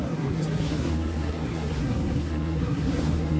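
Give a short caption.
Motorboat engine running steadily with a low hum, heard from aboard, with water washing past the hull and wind on the microphone.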